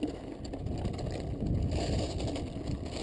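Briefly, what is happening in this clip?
Mountain bike riding fast down a rocky trail: the tyres crunch over loose volcanic gravel and lava rock while the bike rattles and jolts continuously.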